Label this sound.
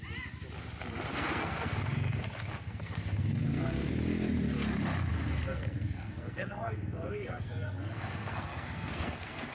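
vehicle engine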